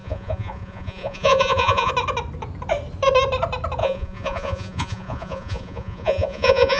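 Young girls laughing in three bursts of giggling, about one and a half, three and six and a half seconds in.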